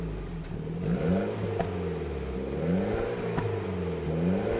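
BMW 1 Series exhaust with its vacuum-operated valve open: the engine is blipped, the pitch rising and falling about three times, giving a loud, aggressive tone. Sharp single pops come from the exhaust as the revs drop.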